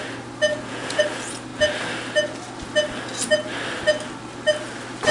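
Surgical patient monitor beeping steadily in time with the anaesthetised dog's pulse, a little under two short beeps a second, with a few faint clicks.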